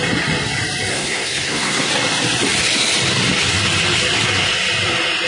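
A steady hiss like escaping steam, swelling louder about two and a half seconds in.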